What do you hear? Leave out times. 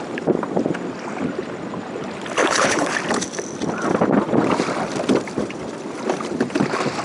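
Fishing kayak on the water.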